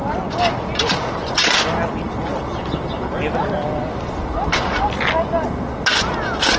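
A long-handled shovel digging a planting hole: the blade strikes and scrapes into soil and stones in a run of sharp, irregular hits, the loudest about a second in and twice near the end.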